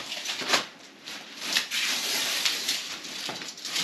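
Rustling, scraping and crinkling as a packed bundle of acoustic foam panels is cut open and the foam pieces are pulled apart, in irregular strokes.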